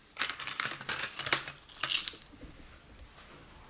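Wooden toothpicks clicking and rattling as they are handled: a clattering burst of about a second near the start and a shorter one about two seconds in.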